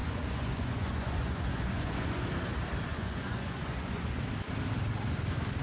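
Busy street traffic: cars and motor scooters passing close by, a steady low rumble of engines and tyres that swells a little about five seconds in.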